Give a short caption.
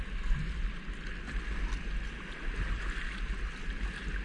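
River water rushing and splashing around a whitewater kayak's hull, a steady hiss with a low rumble underneath and small splashes from the paddle strokes.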